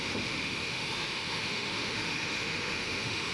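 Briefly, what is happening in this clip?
Vertical band sawmill running: a loud, steady machine noise with a strong high hiss and a fast low rumble, with no pauses.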